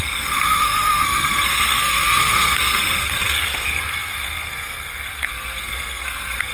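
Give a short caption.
Airflow rushing over the microphone of a camera carried in speed-flying flight: a steady rush with low buffeting rumble.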